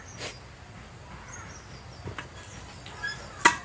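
A knife working raw chicken on a stainless steel plate: a few soft clicks, then a sharp ringing metal clink near the end. Small birds chirp faintly in the background.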